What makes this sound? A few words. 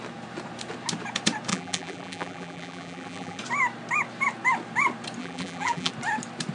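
puppy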